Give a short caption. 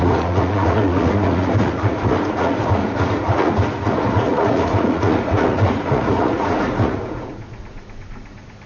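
Front-loading washing machine turning its drum after the main wash, its motor humming steadily under the churning of wet, soapy laundry.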